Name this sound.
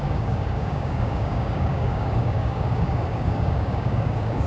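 traffic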